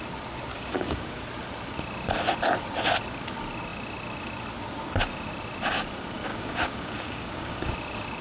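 Fingers handling a paper-wrapped roll of half dollars: scattered short rustles and taps on the paper wrapper, with a cluster of them about two to three seconds in.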